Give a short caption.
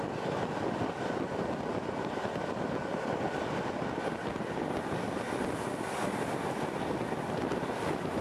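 Steady rolling noise of a moving passenger train, with the rush of wind at an open coach window.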